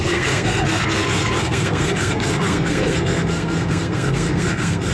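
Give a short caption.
Sandpaper rubbing fast back and forth over a sheesham (Indian rosewood) tea trolley, an even scratchy rasping.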